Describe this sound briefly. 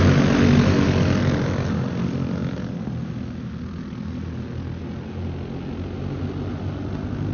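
A pack of racing go-karts' small engines running together.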